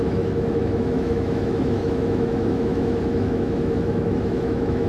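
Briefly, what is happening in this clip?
Passenger ferry under way: its engines run steadily in a constant drone with a droning tone, over a dense rushing noise from the churned water of its wake.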